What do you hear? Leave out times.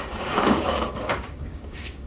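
Wooden crib furniture being handled and shifted.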